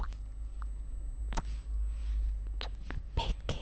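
Blown kisses into a close microphone: several sharp lip smacks at irregular intervals, with brief breathy sounds between them.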